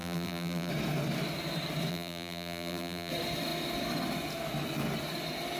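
A steady mechanical hum with a clear pitch, like a running motor. It drops in pitch and dies away near the end.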